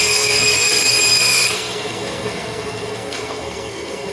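A vertical bandsaw cutting a strip of plastic, a loud steady high-pitched whine that stops abruptly about two seconds in as the blade clears the cut. The saw then runs on more quietly.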